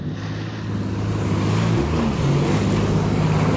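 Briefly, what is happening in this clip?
Yamaha jet ski engine running over choppy water, with wind and water rushing past.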